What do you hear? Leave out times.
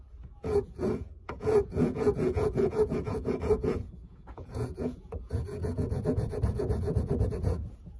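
A hand file rasping the edge of a wooden saw-handle blank held in a vise, shaping it with fast back-and-forth scraping strokes. The strokes come in three runs.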